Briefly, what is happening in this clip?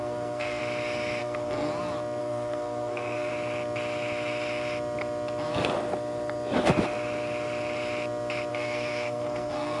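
Steady electrical mains hum, broken by a few scattered sharp clicks and knocks.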